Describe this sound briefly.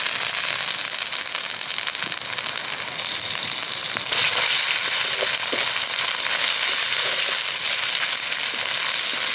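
Food frying in hot oil in a steel wok.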